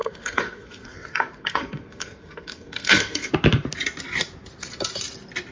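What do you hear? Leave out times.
Curd being scraped and tapped out of a small plastic cup onto a cotton cloth.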